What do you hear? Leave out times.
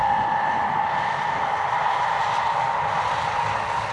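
Snowdon Mountain Railway rack train running steadily, a constant high whine over a low mechanical rumble.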